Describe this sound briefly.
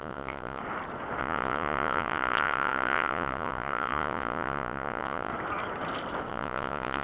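Steady wind noise and choppy water slapping against an aluminum boat hull, with scattered light ticks.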